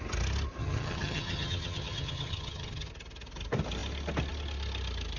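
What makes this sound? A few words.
tractor engine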